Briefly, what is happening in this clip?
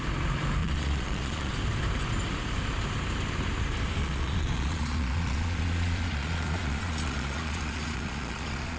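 Dump truck's diesel engine idling.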